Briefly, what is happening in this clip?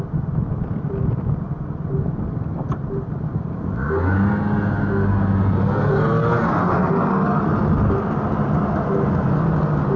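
Street traffic at a city junction.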